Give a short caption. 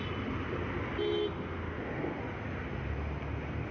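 City street traffic noise with a few short horn-like toots.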